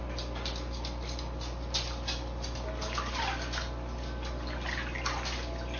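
A washcloth being rinsed and squeezed out by hand in a stainless steel bowl of water: soft splashing and dripping in short irregular spurts.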